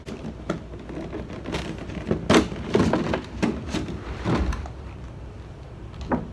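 A cardboard toy box and its clear plastic packaging being opened and handled: irregular rustling, crinkling and light knocks, with the sharpest knock about two and a half seconds in and a quieter stretch near the end.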